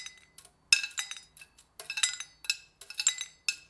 Soundscapes > Urban
Small metal tubes clanged and shuffled on concrete arrythmically. Recorded with a Zoom h1n.